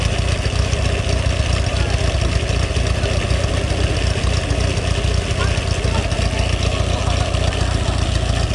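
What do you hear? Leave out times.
Portable fire-pump engine idling steadily.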